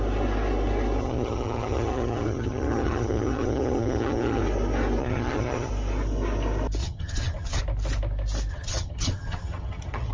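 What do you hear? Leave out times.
Handheld gas blowtorch burning steadily, a continuous rushing hiss of flame as it singes loose fibres off oak deadwood.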